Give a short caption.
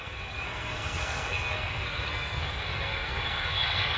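Airliner on its landing approach passing low: a steady engine rumble with a high whine that slowly drops in pitch.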